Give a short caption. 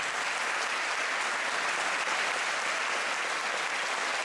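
Audience applauding, starting sharply and holding steady.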